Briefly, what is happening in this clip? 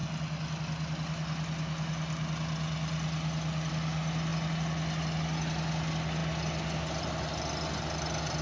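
John Deere tractor's diesel engine running steadily as it pulls a row-crop planter past. It grows louder as the tractor draws near.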